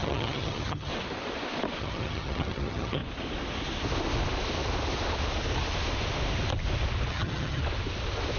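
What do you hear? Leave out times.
Steady rush of wind over the microphone mixed with the hiss of water spray from a wakeboard carving behind a cable tow, with a few light knocks now and then.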